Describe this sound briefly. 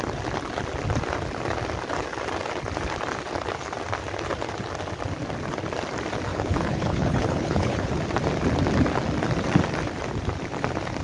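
Heavy rain falling steadily on a flat, wet concrete roof.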